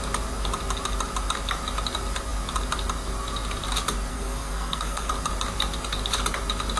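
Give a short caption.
Computer keyboard being typed on: faint, irregular keystroke clicks over a low steady hum.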